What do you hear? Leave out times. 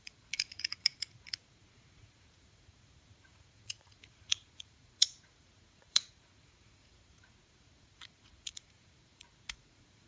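Plastic LEGO bricks clicking as they are pressed together and handled.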